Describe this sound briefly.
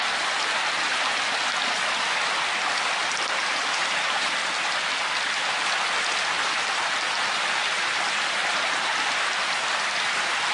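Steady, even hiss like falling rain.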